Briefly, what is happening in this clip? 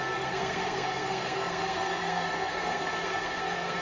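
Thermomix running its blade at speed 7 to grind sugar into powdered sugar: a steady, even motor whir with a constant hum, cut by several brief gaps of silence.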